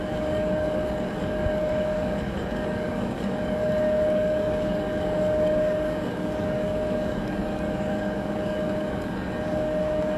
Newington Rd, Newcastle upon Tyne, UK - Industrial units
Walking Festival of Sound
13 October 2019
Industiral units, electrical noise/hum, 3 in a row.
England, United Kingdom, 13 October 2019